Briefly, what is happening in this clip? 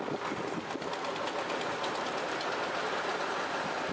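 Farm tractor engines running as tractors drive past.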